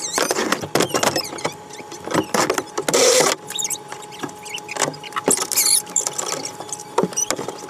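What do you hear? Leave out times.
Irregular clattering, knocking, scraping and rustling of hands and hardware working in a plastic ice-shanty sled right at the microphone.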